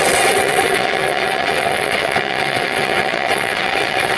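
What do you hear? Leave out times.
Dry-chemical fire extinguisher being emptied through its hose into a cloth-covered bin: a loud rushing hiss that starts suddenly and slowly fades as the pressure runs down.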